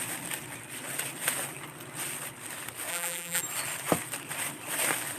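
Handling noise: rustling and light knocks as things are moved about by hand, with one sharp tap about four seconds in.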